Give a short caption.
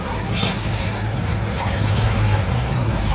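Outdoor background sound: a steady low rumble.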